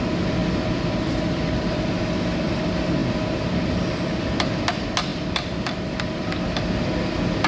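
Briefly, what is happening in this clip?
Steady workshop machine hum with scattered sharp metal taps and clinks as a steel kingpin is worked into a forklift steering axle's bushed knuckle.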